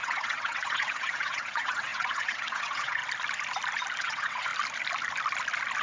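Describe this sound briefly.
Small stream running: a steady, light trickle of water with a bright, fine-grained splashing and hardly any deep rush.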